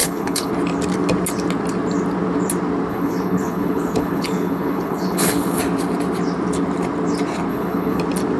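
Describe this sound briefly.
Eating crab by hand: scattered sharp cracks and clicks of crab shell being pulled apart, and sucking and smacking at the meat, over a steady hum.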